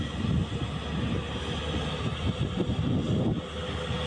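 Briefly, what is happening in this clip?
JCB tracked excavator's diesel engine running under load with heavy low rumble, with irregular rattling and clatter as the bucket swings over and empties sand into the steel bed of a dump truck.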